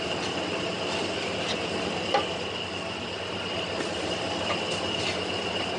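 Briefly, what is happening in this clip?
Plastic scoop knocking and scraping against a large aluminium pot as rice is stirred: scattered sharp clicks.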